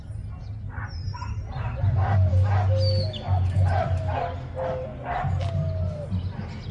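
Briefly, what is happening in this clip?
A dog barking in quick runs of short barks, with small birds chirping high above and a steady low hum underneath.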